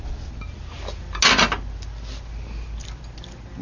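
A metal utensil clanks once against a stainless steel pan about one and a half seconds in, over a low steady hum.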